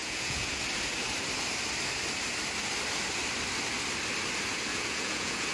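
Steady rushing of water from the Banyumala Twin Falls waterfall.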